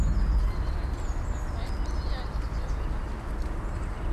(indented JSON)
{
  "title": "Walter-Friedrich-Straße, Berlin-Buch - river panke, morning ambience",
  "date": "2019-03-27 07:50:00",
  "description": "morning ambience near river Panke (inaudible), see\n(Sony PCM D50, DPA4060)",
  "latitude": "52.63",
  "longitude": "13.49",
  "altitude": "54",
  "timezone": "Europe/Berlin"
}